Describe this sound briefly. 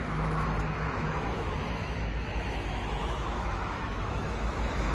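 Road traffic: cars passing one after another.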